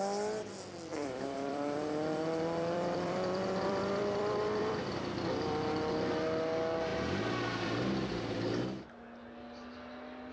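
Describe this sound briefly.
Racing car engine accelerating hard through several gears, the revs climbing and dropping back at each upshift.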